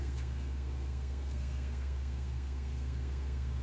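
A steady low hum with no change. Faint clicks near the start come from the plastic pistol crossbow frame being handled.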